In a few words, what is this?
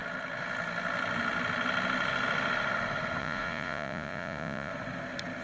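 van engine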